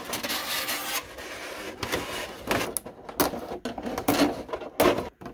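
Clear plastic blister packaging crinkling and scraping as it is pulled out of a cardboard figure box, an irregular rustle broken by several sharper crackles.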